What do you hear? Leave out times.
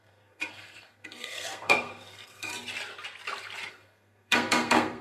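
A metal spatula scraping and clinking against a steel kadai as a thin gravy is stirred.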